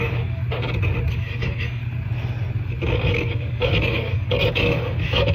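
A drawing tool scribbling on paper in short, irregular rubbing strokes, colouring in a picture.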